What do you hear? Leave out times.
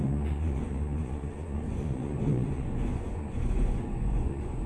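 Freight elevator car travelling in its shaft.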